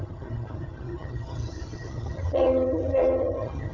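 Diesel locomotive air horn sounding a chord of several steady tones for about a second, about two seconds in, briefly broken midway. Before it there is a low rumble.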